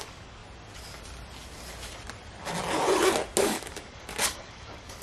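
An invisible zipper in a fabric sofa slipcover being pulled along its seam: a rasping zip of about a second, starting a little before halfway, broken once briefly, then a shorter rasp about a second later.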